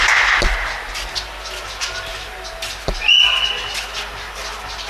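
Sharp knocks and voices at the start, then a single thud about three seconds in, followed at once by one short, steady referee's whistle blast.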